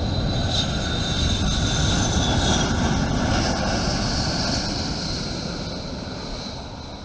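Rockwell B-1B Lancer's four General Electric F101 turbofan engines running at takeoff power as the bomber lifts off and climbs away. A deep rumble sits under a high whine that slides slightly down in pitch. It is loudest a couple of seconds in and fades steadily through the second half.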